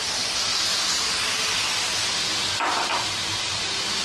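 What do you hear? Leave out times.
Ridge gourd and masala frying in hot oil in a kadai, sizzling steadily.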